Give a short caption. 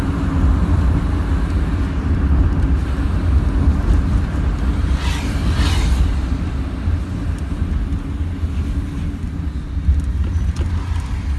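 Steady low rumble of road and engine noise inside a moving car's cabin.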